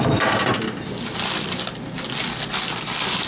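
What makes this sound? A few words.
paper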